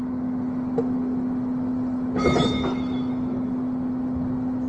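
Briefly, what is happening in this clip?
Class 47 diesel-electric locomotive's Sulzer twelve-cylinder engine idling with a steady hum.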